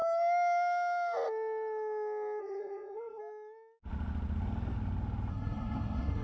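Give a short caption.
A long wolf-like howl in two held notes.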